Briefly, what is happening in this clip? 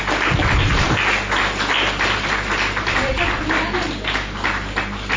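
Audience applauding: a steady patter of many hand claps.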